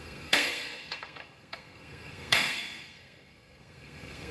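Hammer striking steel at a car's front suspension and wheel hub: two hard blows about two seconds apart, each ringing briefly, with a few lighter taps between them.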